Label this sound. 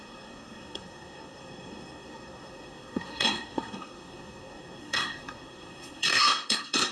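spoon and dish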